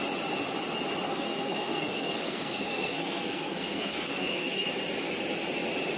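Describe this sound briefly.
Jet aircraft on the apron, a steady whine of several high tones over a constant rush.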